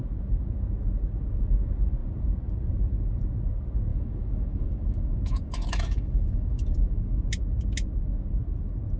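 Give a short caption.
Steady low rumble of road and engine noise inside a moving car's cabin.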